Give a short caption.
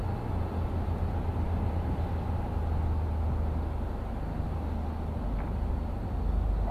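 Cabin noise of a 1957 Cessna 180's 230-horsepower O-470 engine and propeller on final approach.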